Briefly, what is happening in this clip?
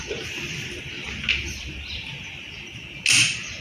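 Socket wrench working on a cylinder head's bolts: a few separate sharp metallic clicks.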